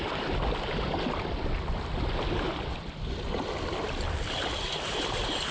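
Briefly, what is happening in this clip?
Wind buffeting the microphone over low surf, while a spinning reel is cranked to bring in a small hooked bluefish.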